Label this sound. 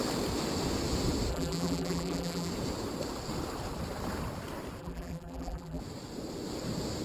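sea waves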